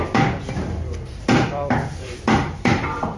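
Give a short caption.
Butcher's knife chopping beef on a wooden log chopping block.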